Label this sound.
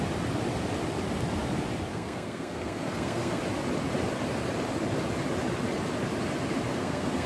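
stream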